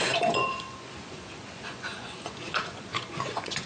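A drinking glass clinks about half a second in and rings briefly with a clear tone, followed by a few scattered light taps and clicks.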